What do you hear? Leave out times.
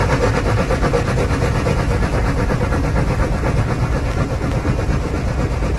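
Wax crayon scribbled rapidly back and forth on paper: a steady run of faint, scratchy strokes as black is laid over a drawing.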